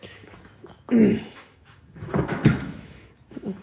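Someone rummaging and moving things about, with scattered knocks and handling noise and a short grunt-like vocal sound about a second in.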